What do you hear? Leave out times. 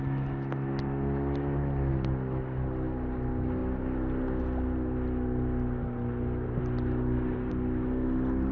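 Small boat's outboard motor running steadily at speed.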